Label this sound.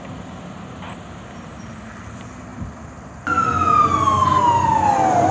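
siren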